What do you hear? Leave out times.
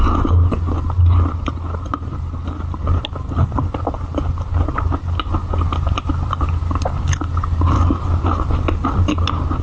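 Close-miked chewing and biting of a macaron.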